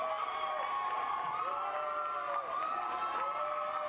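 Audience cheering, many high voices holding long, overlapping shouts without a break.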